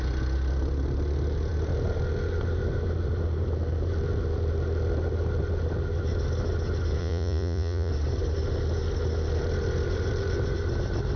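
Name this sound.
ATV engine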